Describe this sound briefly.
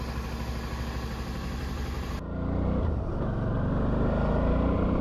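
2007 Suzuki V-Strom 650's 645 cc V-twin engine on the road, heard from inside the rider's helmet over wind and road noise.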